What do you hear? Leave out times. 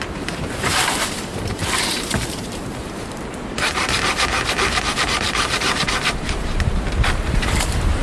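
Hand saw cutting through a dead tree trunk with back-and-forth strokes, the blade rasping through the wood.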